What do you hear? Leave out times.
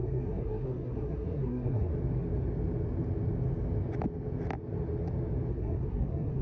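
ATR 72 turboprop engine and propeller heard from inside the cabin while the aircraft taxis after landing: a loud steady drone with low humming tones.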